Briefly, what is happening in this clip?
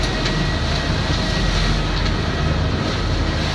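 Lagoon 450 sailing catamaran under way at speed: a steady low rumble with water rushing in its churning wake.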